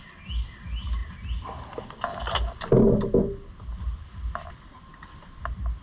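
Metal clanks and clicks of hand tools on the bolts and parts of a case saver being fitted at the countershaft sprocket of a Yamaha Raptor 700R's engine. A cluster of clanks comes about two to three seconds in, the loudest near three seconds, with lighter clicks later. A bird chirps repeatedly through the first second and a half.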